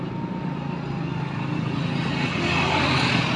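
Road traffic: a steady engine hum, with a vehicle passing more loudly about two and a half seconds in, its sound swelling and then easing off.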